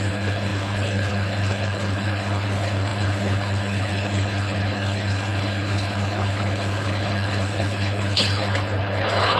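La Pavoni Vasari espresso machine's pump running steadily during a double-shot extraction: a constant low hum under a faint hiss. A sharp click comes about eight seconds in, and a short rush of hiss follows near the end.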